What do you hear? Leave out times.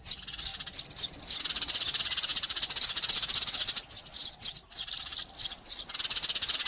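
A flock of Eurasian tree sparrows chirping and chattering densely: a sparrow lure-call recording.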